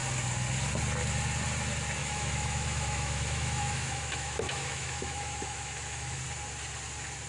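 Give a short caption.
Jeep Wagoneer SUV crawling over loose rocks, its engine running at low revs, with scattered clicks and knocks from stones under the tyres.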